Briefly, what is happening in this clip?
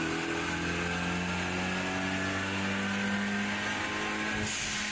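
Hyundai Genesis Coupé 2.0T's turbocharged four-cylinder engine pulling under load on a chassis dynamometer. Its pitch climbs slowly.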